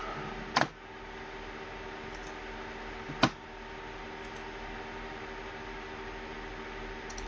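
Electric desk fan running steadily, with a few sharp clicks, the clearest about half a second in and again about three seconds in.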